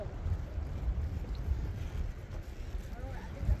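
Wind buffeting the microphone: an uneven, gusty low rumble.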